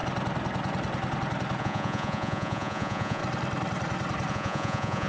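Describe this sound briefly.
Small wooden boat's engine running steadily with a rapid, even beat as the boat travels along the river.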